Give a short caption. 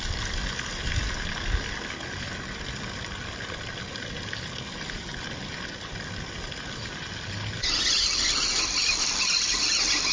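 Spinning reel being cranked to retrieve a long-cast lure.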